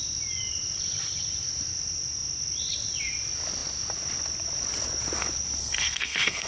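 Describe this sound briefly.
A steady, high-pitched chorus of crickets or similar insects.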